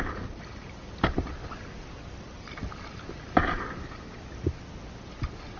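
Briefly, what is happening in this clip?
Kayak paddle strokes.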